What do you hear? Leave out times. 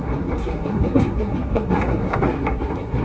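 A 2 ft narrow gauge heritage train running along the line: a steady rumble of wheels on rail, broken by irregular clicks and knocks as the wheels pass over rail joints.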